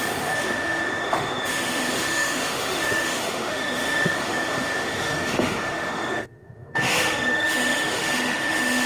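Steady factory machinery noise with a constant high whine, cut off sharply for about half a second around six and a half seconds in, then resuming.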